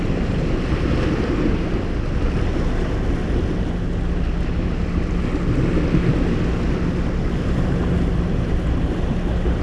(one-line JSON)
{"title": "late aftrenoon sea, Novigrad - while reading, silently", "date": "2014-07-14 17:08:00", "description": "storm approaching, sea waves, crustaceans, book leaves", "latitude": "45.32", "longitude": "13.55", "timezone": "Europe/Zagreb"}